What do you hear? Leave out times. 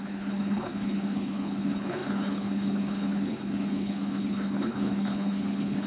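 Stepper motors of a Prusa i3 3D printer whining at a steady pitch as the print head moves back and forth.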